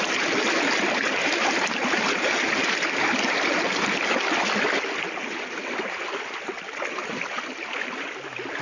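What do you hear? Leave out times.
Shallow woodland stream rushing: a steady flow of water.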